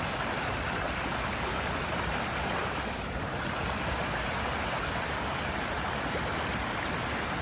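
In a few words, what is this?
river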